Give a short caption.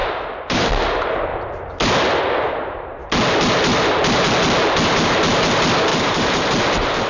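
IWI Galil battle rifle in 7.62 NATO firing with its factory muzzle brake, a harsh, deafening report.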